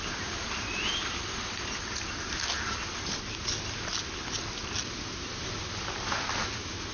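A Zanzibar red colobus monkey crunching a lump of charcoal: a run of about eight sharp, dry crunches between one and a half and four and a half seconds in, over faint forest background, with a short rising chirp about half a second in.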